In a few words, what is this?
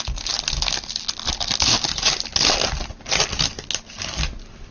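card pack wrapper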